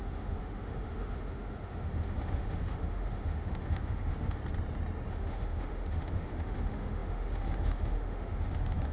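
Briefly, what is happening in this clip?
Road noise heard from inside a moving car.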